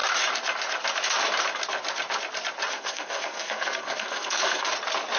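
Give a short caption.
A hand tool working steel.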